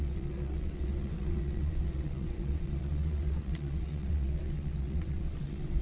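Steady low cabin rumble inside an Airbus A320 on the ground after landing, with a steady hum above it, as the jet taxis with its engines idling.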